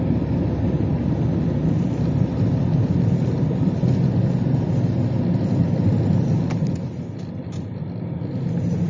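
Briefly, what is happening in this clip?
Steady engine and tyre noise of a car driving on a snowy street, heard from inside the cabin.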